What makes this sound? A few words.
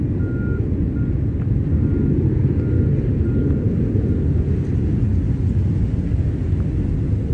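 reversing alarm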